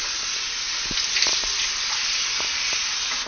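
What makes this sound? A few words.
water faucet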